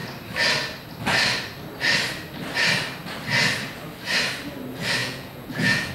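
A person drawing in air through the mouth in short, sharp sips, an even series of about nine, one every three-quarters of a second. This is a yogic breathing exercise: the lungs are filled in many small sips before a breath hold.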